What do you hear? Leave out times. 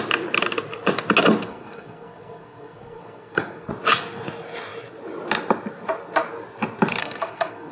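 Light clicks and ratcheting of a Tekton click-type torque wrench and socket working the 10 mm nuts of an engine part, with metal tool handling. The clicks come in two short flurries, with single clicks between them.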